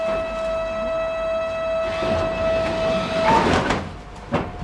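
Tram door-closing warning tone sounding steadily, cutting off about three and a half seconds in as the doors shut with a rush of noise, followed by two sharp knocks.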